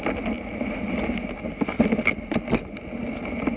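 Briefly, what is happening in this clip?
Dog sled moving through deep snow: a steady scraping hiss from the runners, broken by frequent sharp clicks and knocks at uneven times.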